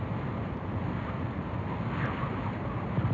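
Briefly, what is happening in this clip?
Wind buffeting a microphone.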